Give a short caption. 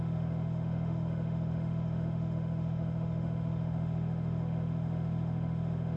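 Tank engine running steadily: a loud, low, even drone that holds the same pitch throughout, with no clanks or changes in speed.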